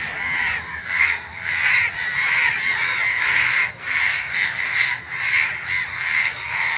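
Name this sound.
crow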